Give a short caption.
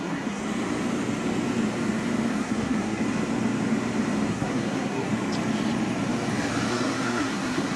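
Oil-fired Peerless boiler's burner running steadily while firing on a call for heat.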